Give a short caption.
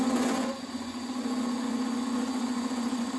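Wood lathe running steadily while a tool cuts into the spinning bowl blank in bouts.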